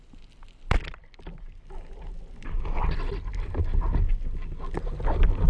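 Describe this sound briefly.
Speargun shot heard underwater.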